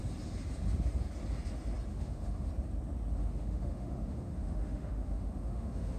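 Long freight train of tank cars rolling across a steel girder bridge: a steady low rumble.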